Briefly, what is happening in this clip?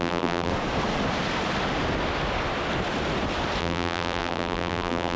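Whitewater rapids rushing loudly and steadily, with wind buffeting the microphone.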